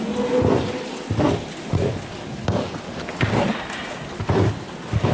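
A long-handled stall scraper pushed in quick repeated strokes across a cow cubicle bed. Each stroke scrapes and knocks on the concrete and flicks bedding onto the slatted floor, roughly one stroke a second or a little faster.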